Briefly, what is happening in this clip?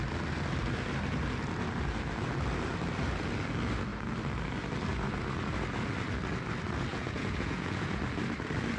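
Steady, dense din of a packed street crowd at a torchlit procession, with a low rumble underneath and no single sound standing out.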